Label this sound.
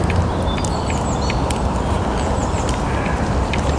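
crow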